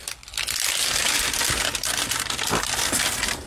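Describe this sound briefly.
A cardboard trading-card hanger box being torn open by hand, its packaging crinkling and tearing in irregular bursts with short pauses between.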